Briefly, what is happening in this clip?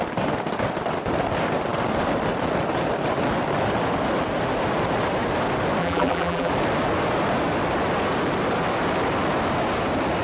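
A dense, unbroken barrage of fireworks and firecrackers going off, the bangs and crackles running together into a steady, loud hiss of noise.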